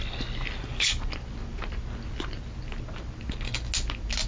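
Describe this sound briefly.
Sharp clicks and taps of a plastic knife and long acrylic nails against the tab and rim of an aluminium drink can, trying to pry it open.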